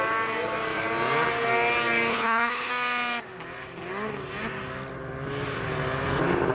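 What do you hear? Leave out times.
Snowmobile engines running and revving, their pitch rising and falling.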